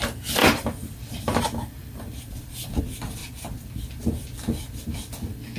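Pencil drawing on a large sheet of paper: a run of short, light strokes, with one sharp tap about half a second in.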